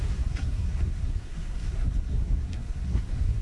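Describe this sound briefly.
Wind buffeting the microphone, a steady low rumble throughout.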